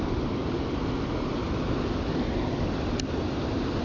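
Steady rush of water pouring over a low stone weir, with one short sharp click about three seconds in.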